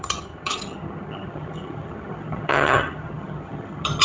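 Kitchenware clatter: a couple of light clicks, then a louder knock about two and a half seconds in, and a ringing clink of a dish or utensil near the end.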